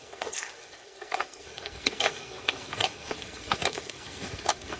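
A very old child's bicycle rolling down a concrete road, rattling with irregular sharp clicks, about two or three a second, over a faint steady rush.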